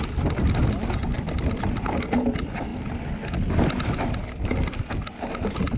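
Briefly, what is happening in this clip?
Wind buffeting the camera microphone over the rumble and rattle of a mountain bike descending a rough dirt trail, with frequent short knocks as the bike goes over bumps.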